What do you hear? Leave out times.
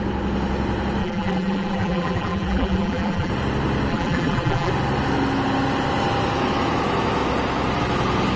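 Big-rig truck diesel engines running as trucks pull away.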